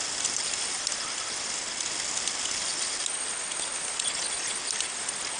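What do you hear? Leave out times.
Hand-stitching of black leather held in a small bench vise: a faint, scratchy hiss as the thread is worked, with a handful of sharp little clicks at irregular intervals.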